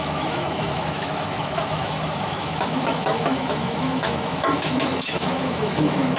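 Crumbled dhokla being scraped with a plastic spatula off a steel plate into a kadhai of hot tempering, over a steady sizzling hiss. From about two and a half seconds in comes a run of sharp scrapes and taps of the spatula against the plate. The sound stops abruptly near the end.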